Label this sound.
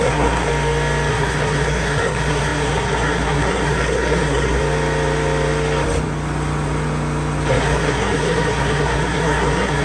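pressure washer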